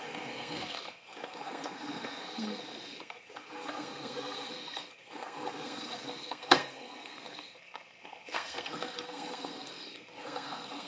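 Imarflex Aroma-Tech drip coffee maker running steadily as it brews, a humming sound with a few short dips, and one sharp click about six seconds in.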